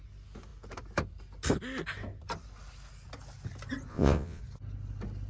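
Clicks and a short creak from the cab of a 2008 Dodge Dakota as the door is opened and the hood release pulled, with a heavy thunk about four seconds in, over a steady low hum.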